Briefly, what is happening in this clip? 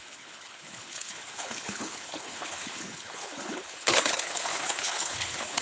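Water running through a metal high-banker sluice box.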